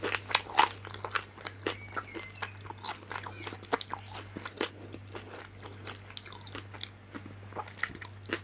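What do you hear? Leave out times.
Biting into crunchy pan-fried vegetable dumplings and chewing them.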